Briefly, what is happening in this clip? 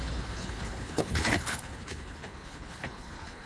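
Steady low hum of an idling van.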